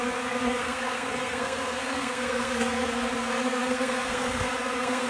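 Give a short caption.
Many honeybees buzzing close up as they crowd onto a pollen substitute: a steady, even-pitched hum.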